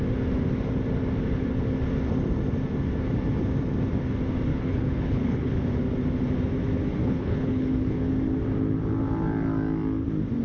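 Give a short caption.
Kawasaki Z900 inline-four engine running steadily at highway cruising speed, heard from the rider's seat over wind rush.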